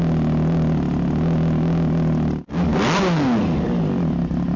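Triumph Trident 660's three-cylinder engine, breathing through a full-system aftermarket exhaust, idling very loudly. About three seconds in the throttle is blipped once in a sharp rev that rises and falls, then it settles back to idle.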